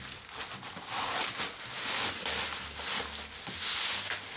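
Plastic or cardboard packaging rustling and crinkling as it is handled, in several swells, with a few sharp clicks in the second half.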